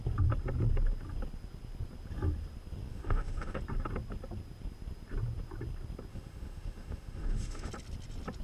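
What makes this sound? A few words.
bird feeder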